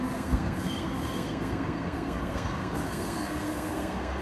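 Ottawa O-Train electric light-rail trains passing on an elevated track, a steady rumble of wheels on rail with a few brief high wheel squeals.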